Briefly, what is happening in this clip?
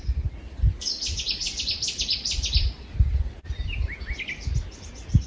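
Wild birds singing and calling, faint.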